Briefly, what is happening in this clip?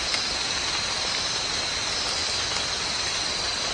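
Steady high-pitched insect drone over an even hiss.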